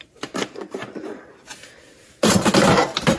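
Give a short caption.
Toy pots and pans clattering in a clear plastic storage bin as it is handled and pushed into a toy kitchen's fridge compartment.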